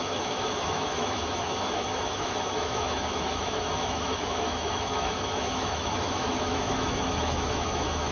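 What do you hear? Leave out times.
Metal lathe running steadily with a deep motor and gearbox hum.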